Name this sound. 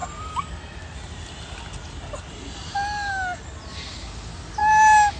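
baby monkey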